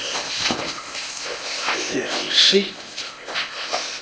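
A person's faint, indistinct voice, breathy and murmured, with a few short voiced bits in the middle.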